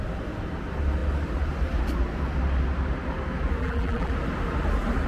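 Steady low rumble of city street traffic, swelling louder about a second in.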